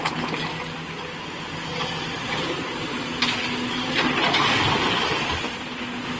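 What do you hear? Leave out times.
SANY SY225 hydraulic excavator's diesel engine running, its pitch rising and falling under hydraulic load as the bucket works a pile of broken rock. Several loud bursts of rock scraping and clattering.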